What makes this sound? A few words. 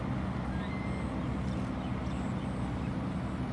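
duck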